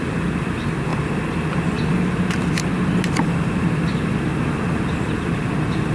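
Steady low hum over faint outdoor background noise, with two or three sharp clicks about two and a half seconds in.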